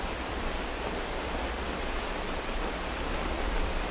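Steady hiss with a low hum underneath: the background noise of an old 16 mm film soundtrack.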